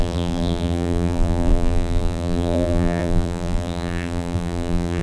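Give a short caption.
Wind rumbling and buffeting on the microphone, with faint short bird calls dotted through it.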